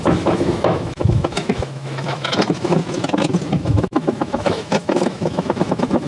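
A screw being driven through a 3D-printed plastic rack into a wall. It makes a run of rapid clicking and scraping that gets faster and more regular in the second half.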